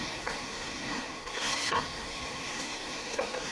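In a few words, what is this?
glue spreading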